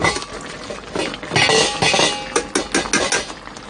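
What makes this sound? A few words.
utensil on pan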